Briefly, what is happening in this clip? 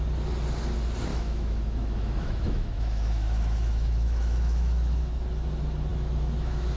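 Steady low rumble of a motor vehicle on the move, heard from inside the cabin, with road and body noise over it.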